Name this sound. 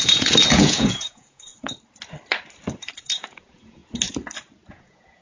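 dog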